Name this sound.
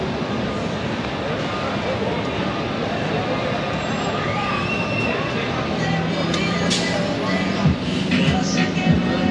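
bus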